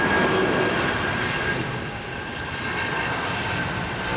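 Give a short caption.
Twin-engine jet airliner taking off, its jet engines at takeoff thrust.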